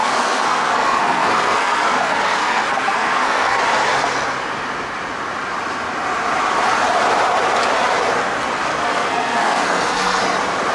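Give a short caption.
Road noise of a car driving at freeway speed, heard from inside the cabin.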